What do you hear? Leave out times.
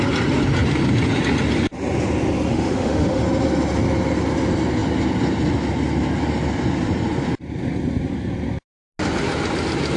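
Kubota DC-105X rice combine harvester running steadily while cutting and threshing rice, with a loud, even engine-and-machinery noise.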